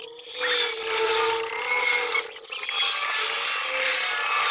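Small electric motor of a coil-winding jig running as copper wire is wound onto an alternator rotor's field coil: a whine that wavers in pitch over a rasping hiss, easing off briefly about halfway.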